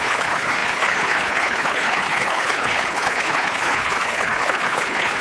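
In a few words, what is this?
applause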